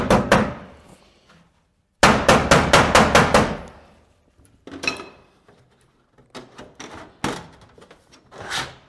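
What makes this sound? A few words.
tool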